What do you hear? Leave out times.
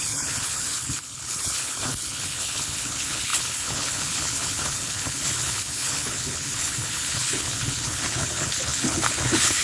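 Pieces of spice-marinated fish sizzling steadily as they fry in oil in a pan over a wood fire.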